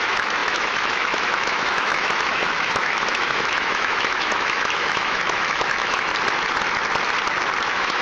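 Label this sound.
applause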